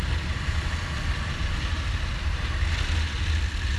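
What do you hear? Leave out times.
A 2015 Ducati Multistrada's L-twin engine running steadily at road speed, with a heavy, constant rumble of wind on the microphone.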